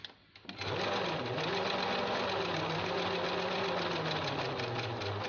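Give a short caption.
Singer 354 portable sewing machine stitching through cloth.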